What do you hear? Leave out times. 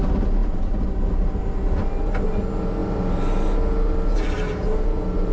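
John Deere compact track loader's diesel engine running steadily under load, with the hydraulically driven Harley rake grinding through the dirt of the trail.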